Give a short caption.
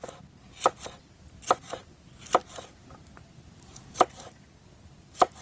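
Kitchen knife chopping a green bell pepper on a wooden cutting board.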